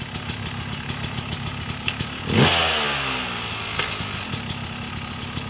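Dirt bike engine running at low revs, blipped once about two and a half seconds in, the pitch then falling back to idle. A sharp knock about four seconds in.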